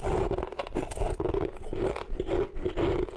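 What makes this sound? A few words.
ice chewing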